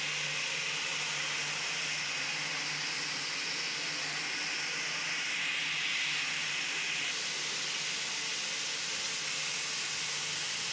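Steady machine noise: a continuous hiss with a low hum underneath, unchanging throughout.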